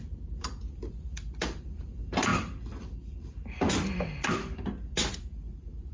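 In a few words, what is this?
sewing machine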